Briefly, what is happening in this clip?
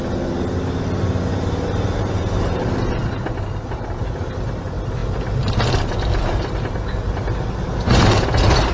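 Camper van engine and road noise heard from inside the cab while driving at low speed, a steady low rumble. Several knocks and rattles sound over it.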